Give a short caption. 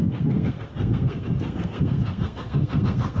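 Steam locomotives top-and-tailing a passenger train, working hard up a steep gradient with rapid exhaust chuffs.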